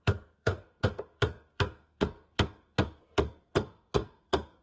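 Hammer tapping steadily on a lug of a garbage disposal's metal mounting ring, about three sharp knocks a second. The ring is being driven to the left to release the disposal from the sink flange.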